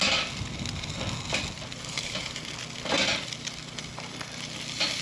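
Metal spatula scraping and knocking on a stainless steel grill grate as hamburger patties are flipped, in a few short scrapes spaced a second or more apart. Between the scrapes the patties sizzle steadily over the charcoal.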